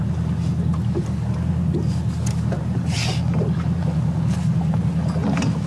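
Steady low hum aboard a bass boat, with scattered light knocks and a brief hiss about three seconds in.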